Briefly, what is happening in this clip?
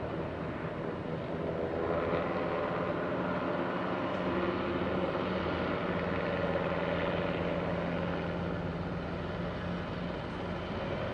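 Low-flying military helicopters passing overhead.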